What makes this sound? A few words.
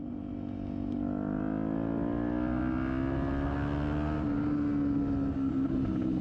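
motorcycle engine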